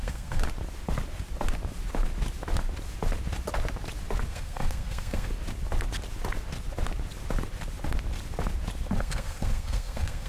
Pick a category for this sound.
Sound effects > Human sounds and actions